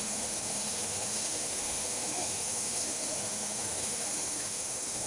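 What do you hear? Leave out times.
Belt grinder running with a Böhler N695 steel knife blade held against the abrasive belt: a steady grinding hiss over the hum of the motor, with a few faint ticks.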